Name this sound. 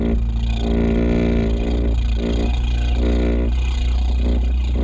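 jet ski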